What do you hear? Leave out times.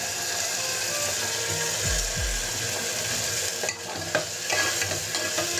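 Chopped onions sizzling in hot oil in an aluminium pressure cooker.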